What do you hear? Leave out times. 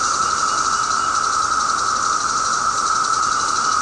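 Chorus of Brood X periodical cicadas: one steady, unbroken droning whine, with a fainter, higher pulsing buzz over it.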